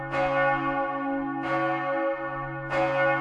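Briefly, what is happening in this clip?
Several large bronze church bells of the tower of St. Johannes in Stift Haug ringing together.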